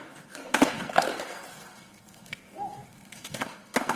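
Skateboards clacking and slapping on asphalt as they are kicked, flipped and land, with several sharp hits about a second in and again near the end, and the rolling and scraping of the boards between them.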